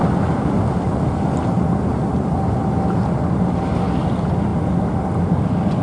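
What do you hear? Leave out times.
Steady low rumble of a ship's engine mixed with water and wind noise on the microphone, with a faint high whine that comes and goes.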